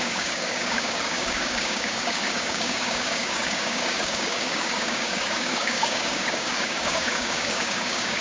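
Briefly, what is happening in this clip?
Steady rush of flowing water.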